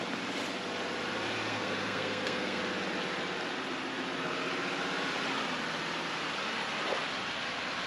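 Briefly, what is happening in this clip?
The lifted Honda CR-V's engine working on a rocky climb, its revs rising and falling as it crawls.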